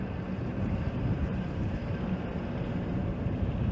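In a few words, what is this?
boat engine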